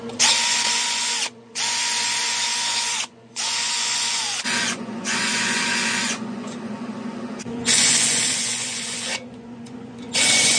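Hand-held power tool with a socket extension running bolts in and out of the main-cap bolt holes of a Toyota 2JZ engine block, cleaning the threads. It goes in about six short runs, each spinning up to a steady whine and winding down.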